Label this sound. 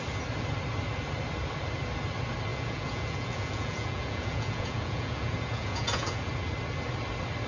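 cooking pot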